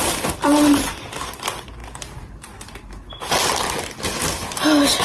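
Plastic clothing packaging bag crinkling as it is handled, in two bouts with a quieter gap between, and two very short hums of voice.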